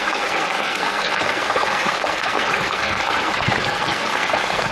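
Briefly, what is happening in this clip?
Small spring creek trickling and splashing over rocks down a little cascade, a steady rush of running water.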